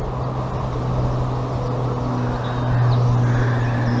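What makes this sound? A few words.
bird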